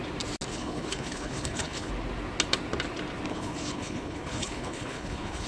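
Scattered light clicks and taps of a paper bookmark and a book being handled on a wooden desk, over a steady background hiss; a cluster of clicks a few seconds in and a louder knock with a dull thud near the end.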